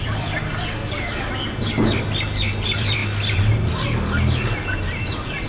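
Many birds chirping, with short, quick calls falling in pitch and overlapping continuously, over a low steady hum.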